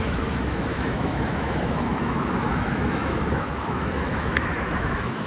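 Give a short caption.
Road traffic noise.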